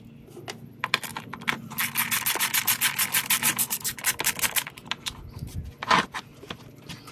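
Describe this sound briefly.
Quarter-inch ratchet with a 10 mm socket clicking rapidly while the engine cover's two nuts are undone, in two runs.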